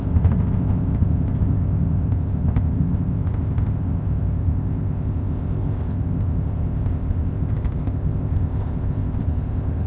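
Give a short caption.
Car driving at a steady speed: a continuous low drone of engine and road noise.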